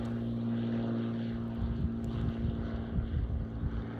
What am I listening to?
Soundscapes > Other
Cesna and wind
Recorded on iPhone16